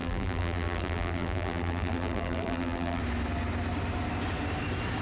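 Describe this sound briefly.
Diesel-hauled NJ Transit train pulling away: a steady low engine rumble with a whine that rises slowly in pitch as it gathers speed.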